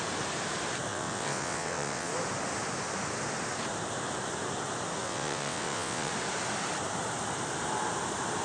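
Steady rush of water pouring over the rock ledges of a small river waterfall and its cascades.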